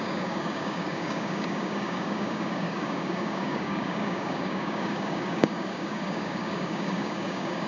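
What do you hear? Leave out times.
Steady machine hum throughout, broken by fingertip taps on a car windshield.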